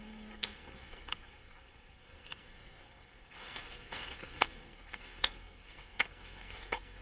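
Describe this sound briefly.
Eating unripe mango rujak: irregular sharp clicks of a metal spoon on a plastic plate and crunchy chewing.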